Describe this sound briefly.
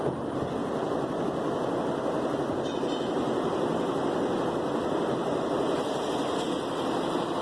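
Hammer striking metal.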